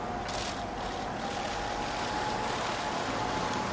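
Steady street traffic noise, with vehicles running past and a brief hiss about half a second in.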